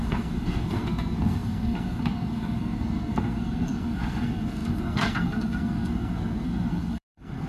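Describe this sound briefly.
JCB 3DX backhoe loader's diesel engine running steadily as the backhoe digs.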